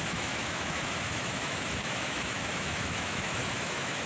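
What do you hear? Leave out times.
Steady rush of a tall waterfall pouring onto rocks, an even, unbroken roar of falling and splashing water.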